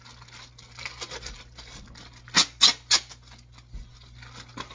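Plastic packaging and paperwork being handled in a cardboard box, rustling, with three sharp crinkles in quick succession about two and a half seconds in.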